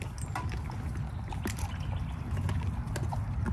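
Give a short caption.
Dogs chewing and crunching meaty bones: scattered sharp cracks and clicks, a few louder ones, over a low steady rumble.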